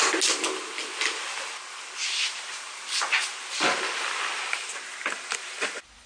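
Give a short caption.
Close handling noises: clothing rustling, broken by a series of sharp knocks and clacks.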